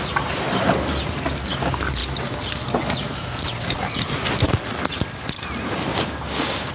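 Draught horses being handled and haltered in a stable: scattered knocks, shuffles and small clinks of halter fittings, with a cluster of sharper knocks about five seconds in.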